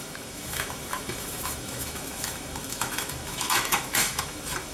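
Fingers working at the bottom panel of a fanless mini PC's case to pry it open by hand: light scraping and small plastic-and-metal clicks, with a few sharper clicks near the end as the panel works loose.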